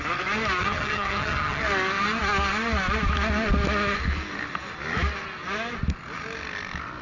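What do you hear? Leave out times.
Motocross bike engine racing at high revs, heard from on board, its pitch rising and falling over and over with throttle and gear changes. Low thuds are scattered through.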